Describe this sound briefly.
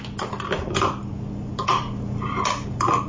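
Light clinks and knocks of kitchen utensils and dishes being handled on a counter, about ten at irregular intervals. A faint steady hum runs underneath.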